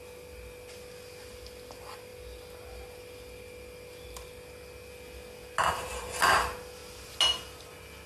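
Three sharp clinks of kitchenware in quick succession past the middle, the second the loudest, over faint room tone with a steady hum.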